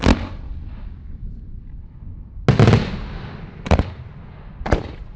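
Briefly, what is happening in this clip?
Aerial fireworks bursting: about a dozen sharp bangs at irregular intervals, some in quick pairs, each trailing off with an echo.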